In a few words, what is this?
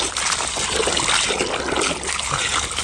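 running water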